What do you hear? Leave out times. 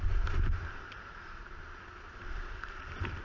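Whitewater rapids rushing steadily around a kayak running them.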